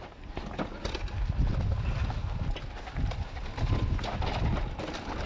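Mountain bike riding over a rough dirt trail: wind rumbling on the microphone, with irregular clicks and knocks from the tyres and bike going over stones and bumps.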